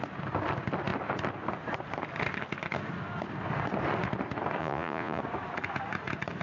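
Fireworks display: aerial shells bursting and fans of comets fired from the ground. A dense run of sharp bangs and crackling comes several times a second and is busiest in the second half.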